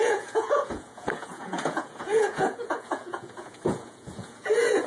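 Two sharp slaps to a man's head, about a second in and again near four seconds, amid men's short wordless grunts, yelps and laughs.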